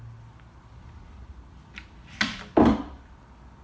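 Two sudden thumps about two and a half seconds in, the second louder, as a cat jumps down off a table onto furniture or the floor.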